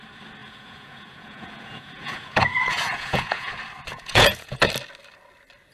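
Vehicle crash heard from the dashcam inside the recording vehicle: after a low cabin hum, a first hard impact comes about two seconds in, followed by a run of crunching impacts. The loudest bangs come about four and four and a half seconds in, and then the sound cuts off suddenly.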